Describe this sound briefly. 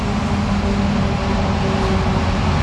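A locomotive-hauled passenger train pulling into a station.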